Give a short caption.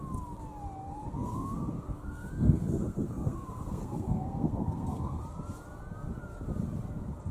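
An emergency-vehicle siren wailing.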